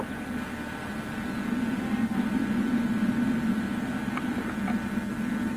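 Steady hum and hiss from a 1990s camcorder's own recording noise, with a few faint short ticks.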